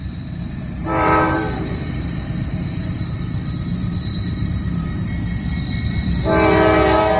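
Diesel freight locomotive's air horn sounding a short blast about a second in, then a long blast starting near the end, over the engine's low rumble that grows louder as the train approaches. It is the short-then-long close of a grade-crossing horn signal.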